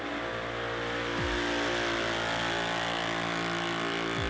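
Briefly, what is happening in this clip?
Can-Am Maverick 1000 side-by-side's V-twin engine running flat out at high, steady revs during a mud drag run.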